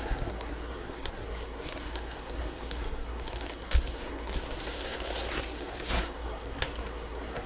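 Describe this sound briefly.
Clear plastic bag around a jersey crinkling and rustling as it is handled and slid across a table, with a couple of knocks.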